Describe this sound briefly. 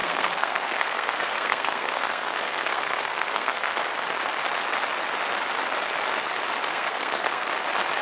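Loud, steady downpour of heavy rain on leaves and waterlogged ground, an even hiss that doesn't let up.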